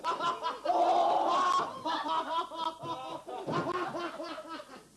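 Men laughing loudly and yelling in bursts, dying away about five seconds in.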